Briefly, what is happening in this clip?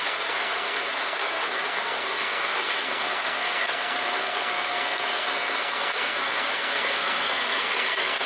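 Yarn winding and transfer machine running, its heads spinning yarn packages: a steady whirring hiss with faint sharp ticks at irregular moments.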